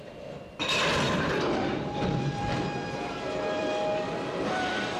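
Freight cars rolling slowly past on steel wheels. A sudden loud clatter comes about a second in, then the wheels squeal against the rail in several thin, high tones that come and go.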